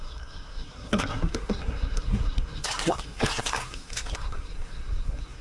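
Shallow water sloshing and splashing as it is disturbed, with several sharper splashes about a half, two and a half and three and a half seconds in, over a steady low rumble.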